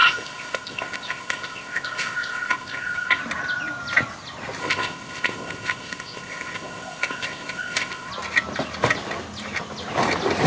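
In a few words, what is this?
rooster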